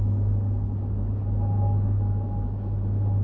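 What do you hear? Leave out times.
A steady low hum, with faint higher tones coming and going over it.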